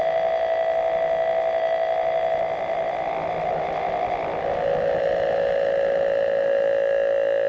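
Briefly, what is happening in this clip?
A loud, sustained drone of steady tones that starts abruptly.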